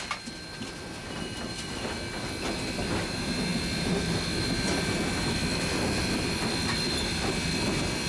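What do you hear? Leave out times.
Inside the cab of New Haven 3025, a Chinese-built 2-8-2 Mikado steam locomotive, under way.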